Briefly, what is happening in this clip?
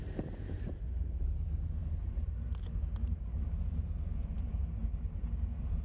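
1963 Chrysler New Yorker's V8 engine idling, a steady low rumble heard from inside the cabin.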